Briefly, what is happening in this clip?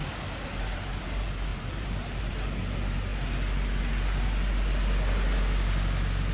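Street traffic on a rain-wet road.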